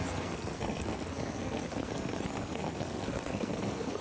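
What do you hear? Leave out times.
Heavy rain falling steadily, with runoff water rushing over rock and ground.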